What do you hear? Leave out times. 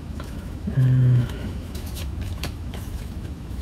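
Trading cards being handled and flipped over: faint clicks and slides of card stock.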